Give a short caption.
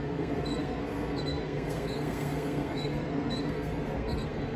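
Mitsubishi MSZ-GE5618S-W room air conditioner running with a steady hum.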